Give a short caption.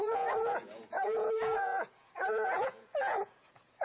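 Bluetick coonhound barking over and over in short, pitched barks, mixed with a few longer drawn-out bawls.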